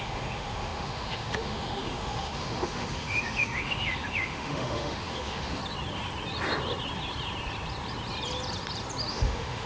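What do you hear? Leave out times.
Canada geese calling with low gabbling, amid many short high bird chirps throughout.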